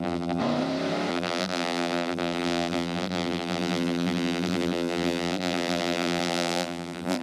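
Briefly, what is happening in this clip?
Early Ford Bronco mud-bog truck's engine pulling steadily under load through mud.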